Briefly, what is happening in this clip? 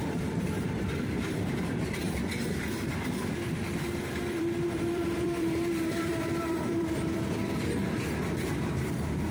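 Heavy freight train of open gondola wagons rolling past at close range: a steady rumble and clatter of wheels over the rail joints.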